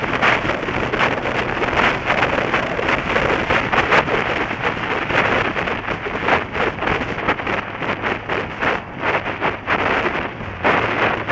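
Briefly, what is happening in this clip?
Motorcycle riding at road speed, with heavy gusty wind buffeting on the microphone over a steady low engine hum.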